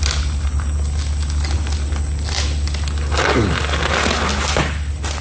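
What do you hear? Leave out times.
Plastic sleeve crinkling and tearing as a deflated rubber pipe-patch packer is twisted and pulled out of a PVC pipe, in a series of short rustles and scrapes over a steady low hum. The tearing frees the plastic from the cured resin patch.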